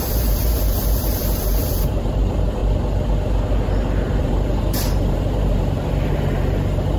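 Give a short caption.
Mitsubishi Fuso Aerostar bus idling.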